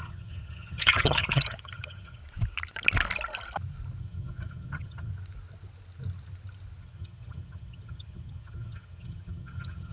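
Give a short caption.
Water splashing and gurgling around the mast-mounted camera of a capsized sailing dinghy as the mast lies on the water and is righted.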